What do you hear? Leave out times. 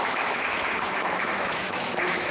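Audience applauding.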